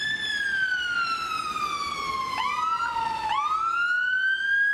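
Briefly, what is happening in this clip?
Heavy fire appliance's engine running.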